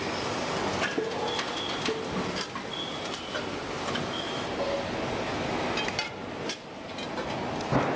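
Factory-floor clatter at a hydraulic press for bonding induction bottoms onto aluminium pans: metal pans clanking and briefly ringing as they are handled, over a steady machine din, with a heavy thump near the end.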